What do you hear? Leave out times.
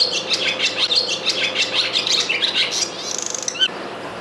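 Barn swallows twittering.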